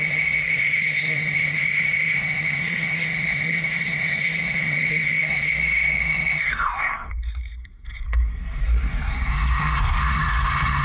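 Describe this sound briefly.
Electric motor and propeller of a HobbyKing Phoenix 2 m powered glider, heard from a camera on the airframe.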